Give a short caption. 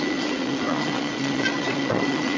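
Tap water running into a kitchen sink, with a steady hum and a few sharp knife taps on a plastic cutting board as raw chicken is trimmed.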